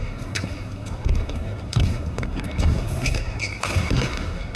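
A badminton rally: several sharp racket hits on the shuttlecock, with shoes squeaking briefly on the court and low thuds of feet landing.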